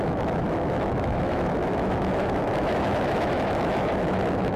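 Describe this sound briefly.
Race car engines running hard at high revs, very loud and distorted, with wind noise on the microphone.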